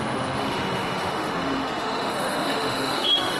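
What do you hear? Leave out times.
Street ambience: a steady wash of road traffic noise.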